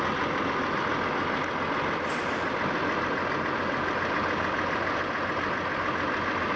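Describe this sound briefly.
Peterbilt 389 semi tractor's diesel engine idling steadily.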